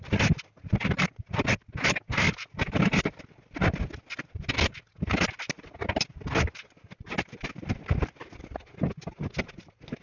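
Rapid, irregular knocks, scrapes and clatter of plywood panels, clamps and tools being handled, sped up with the footage.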